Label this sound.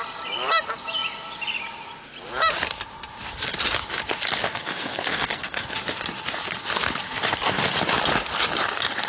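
geese; camp stove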